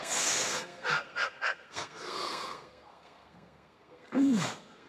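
A man straining through a set of incline dumbbell biceps curls taken to failure. He breathes out hard with a hiss, then gives four short sharp puffs about a third of a second apart and a longer breath. Near the end comes a loud groan that falls in pitch.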